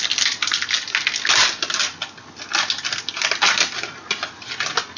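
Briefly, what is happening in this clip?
Football trading cards being handled in a box break: a quick run of light clicking and rustling as cards are flipped and pack wrappers handled.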